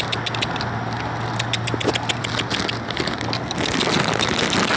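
Quick, irregular crinkling and clicking handling noise while walking, swelling into a louder rushing rustle over the last second or so.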